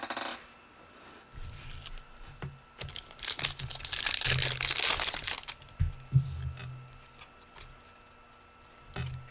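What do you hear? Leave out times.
Trading-card pack wrappers being torn open and crinkled, with the cards slid out and handled in sharp clicks and snaps.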